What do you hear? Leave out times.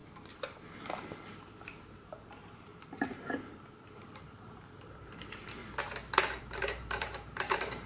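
Handling noises: a leather camera case rustling and crinkling as a Braun Nizo S8 Super 8 cine camera is taken out and turned over in the hands, with scattered light clicks and knocks.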